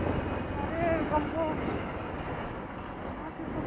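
Steady rush of wind on the microphone with a motorcycle's engine and tyre noise underneath, easing slightly as the bike slows. A faint voice comes through briefly about a second in.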